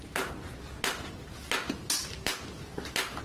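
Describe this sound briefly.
Hand hammer striking red-hot steel on a steel post anvil, a sharp metallic strike with each blow.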